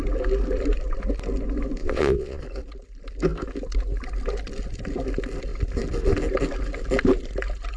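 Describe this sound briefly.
Muffled underwater churning and gurgling of water around a diver's camera.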